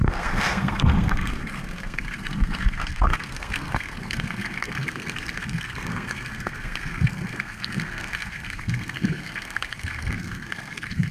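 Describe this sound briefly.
Muffled underwater sound picked up through a GoPro's waterproof housing: water sloshing and gurgling past the camera, with irregular low thumps and knocks.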